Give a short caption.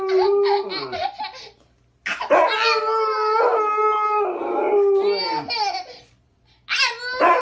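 A husky howling in long, wavering calls while a toddler laughs and squeals back at it. The exchange comes in three bouts.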